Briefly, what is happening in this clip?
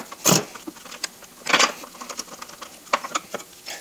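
Socket ratchet wrench clicking in quick runs as a tight bolt is worked loose, with a few single sharp metal clinks of tools between the runs.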